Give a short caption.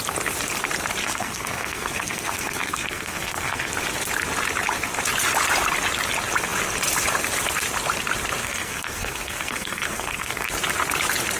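Whole fish frying in a pan over a wood fire.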